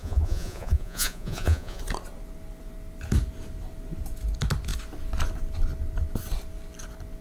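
Magic: The Gathering trading cards being handled and dropped onto piles on a table: irregular light taps, slides and flicks of card stock, with a few sharper clicks.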